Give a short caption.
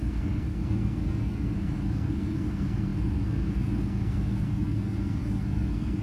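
Cabin noise of a Boeing 777-200ER taxiing: a steady low rumble with a constant hum from the engines and airframe.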